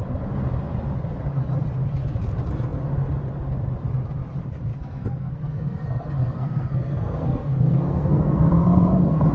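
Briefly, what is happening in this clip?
A motor vehicle's engine running as it drives along the road, its note rising and falling with speed.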